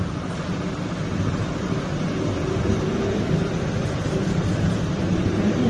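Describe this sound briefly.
Steady low background rumble and hiss.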